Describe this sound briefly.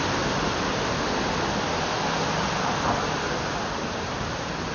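Steady rushing ambient noise of an open-air train station, swelling and easing a few times.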